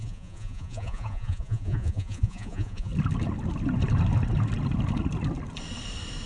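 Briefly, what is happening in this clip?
A scuba diver breathing through a regulator underwater.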